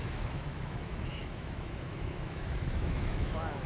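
Busy city street traffic: motorbikes and cars passing, a steady low rumble of engines and tyres, with a brief voice near the end.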